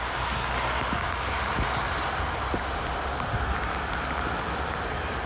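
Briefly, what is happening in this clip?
Steady rain falling, an even hiss with scattered sharp drop ticks close to the microphone.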